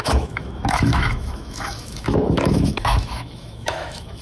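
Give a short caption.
A metal pry tool scraping and levering the rusted, crusted body panels of a 1/18 scale diecast Nissan 350Z model loose, giving irregular crunches, scrapes and sharp clicks.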